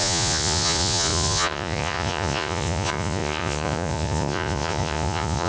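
Food sizzling in oil on a steel teppanyaki griddle, a steady hiss at first, then metal spatulas scraping and clacking against the flat-top over and over.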